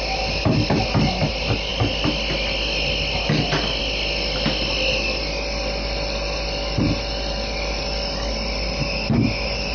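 Compressor nebulizer motor running with a steady mechanical hum, driving the medicine mist through the tube to the mouthpiece. Scattered light clicks and knocks sound over it, with a louder knock about nine seconds in.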